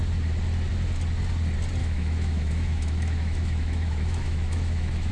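A motor vehicle's engine running steadily, heard from on board as it travels along a dirt track: a loud, even low drone.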